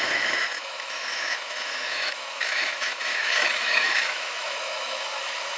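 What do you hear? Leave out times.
Portable bandsaw running and cutting a slot into a Damascus steel knife tang: a steady whine from the saw with the rasp of the blade biting the steel.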